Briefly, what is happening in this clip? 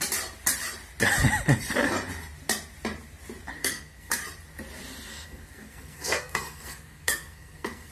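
Metal kitchen utensils and dishes clinking and knocking against each other.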